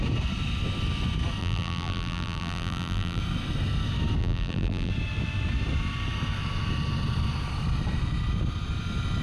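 Daiwa electric fishing reel's motor winding in line under load from a bent rod, a steady high-pitched whine with several tones that fades out near the end. Wind and sea rumble sit underneath.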